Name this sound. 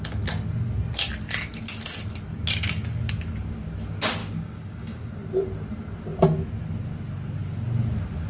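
knife chopping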